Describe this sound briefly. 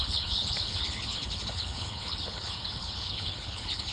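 Many small birds chirping and twittering in a continuous background chorus.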